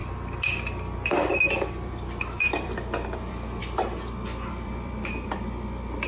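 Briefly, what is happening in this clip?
Metal spoon clinking irregularly against the inside of a glass jar as grapes are crushed in it, some taps ringing briefly.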